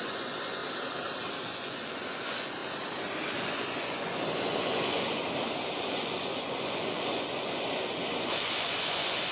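Oxy-acetylene torch with a large-orifice washing tip burning with a steady, even hiss, its gas pressures set high (about 8 psi acetylene, 50 psi oxygen) so the flame stays on the tip instead of popping out.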